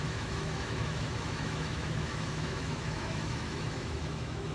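Steady low mechanical hum with an even hiss underneath, holding level throughout.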